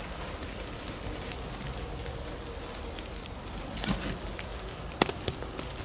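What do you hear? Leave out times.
Wet snow and meltwater dripping from the trees onto the snowy, leaf-covered ground: a faint steady patter of scattered drops.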